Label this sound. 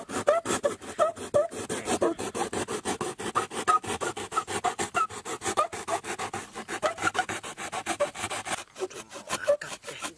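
knife cutting cardboard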